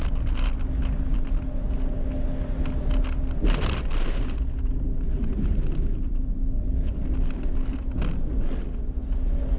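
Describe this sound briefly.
Irisbus Cityclass city bus with a CNG (natural-gas) engine driving along, heard from the driver's seat: a steady engine hum and road rumble, with frequent rattles and clicks from the bus's interior fittings.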